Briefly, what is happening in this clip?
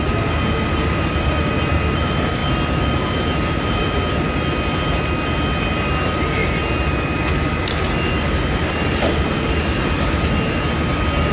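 Fire engine pump running steadily as it feeds a hose, with a low rumble, hiss and a constant high whine.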